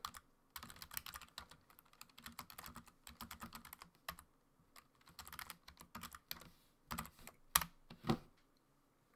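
Typing on a computer keyboard: a run of quick key clicks, with a few much louder knocks about seven to eight seconds in.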